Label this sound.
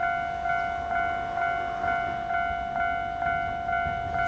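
level crossing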